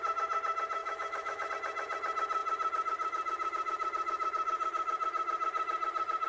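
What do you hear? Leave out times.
Umarex ReadyAir portable PCP air compressor starting up and running, with its pitch just settling after spin-up into a steady whine and a fast, even pulsing beat from the pump.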